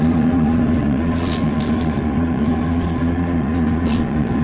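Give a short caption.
A steady low machine hum, with a few faint clicks over it.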